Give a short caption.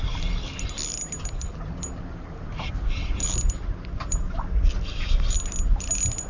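Low uneven rumble with scattered light metallic clicks and jingles through it.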